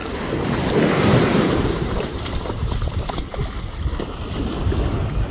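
Small waves washing up a sandy beach, with wind buffeting the microphone and the splashing of waders moving through the shallows. The wash swells louder about one and a half seconds in.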